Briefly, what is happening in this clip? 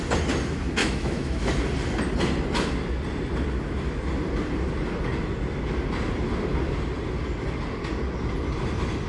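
R46 subway train pulling away on elevated track.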